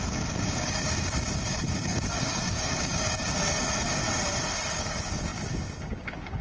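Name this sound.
steam locomotive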